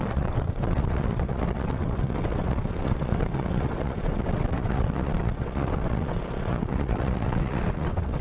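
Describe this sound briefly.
Steady wind rumble on the microphone of a moving camera, mixed with road and engine noise while following a truck on the highway.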